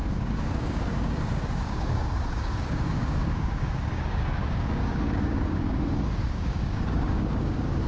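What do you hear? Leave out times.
Steady road vehicle noise with a deep continuous rumble, unbroken throughout.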